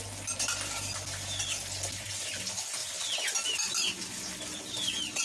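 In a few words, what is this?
chicken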